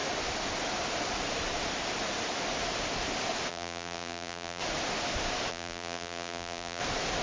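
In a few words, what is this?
waterfall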